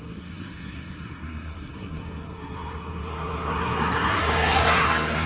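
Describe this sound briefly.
Road traffic on the highway.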